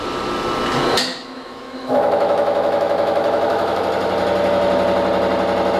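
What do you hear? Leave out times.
Vertical milling machine taking a 50-thou-deep facing cut across a steel vise-jaw blank. The machine's sound rises, dips briefly.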